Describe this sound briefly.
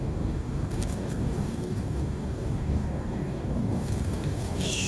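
Small scissors snipping nylon bird netting.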